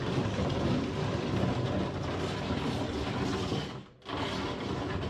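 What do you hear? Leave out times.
A portable basketball hoop being moved across a driveway on its base.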